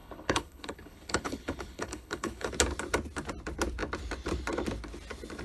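Screwdriver turning a screw out of the plastic housing of a Dyson DC39 vacuum cleaner: a fast, irregular run of small clicks and scrapes.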